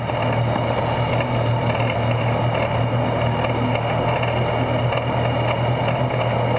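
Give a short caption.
Two-foot-gauge geared locomotive heard from beneath while it runs, its internal-combustion engine and driveshaft giving a steady low drone. A fainter high whine and the noise of the wheels on the rails lie over the drone. The sound holds even throughout.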